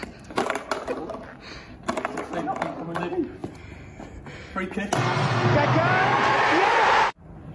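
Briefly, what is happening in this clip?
An empty can kicked and dribbled across cobblestones, clattering and scraping in a run of sharp knocks.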